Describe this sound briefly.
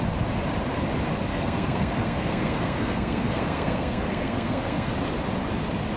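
Rough sea surf breaking and washing over rocks: a steady rush of churning water.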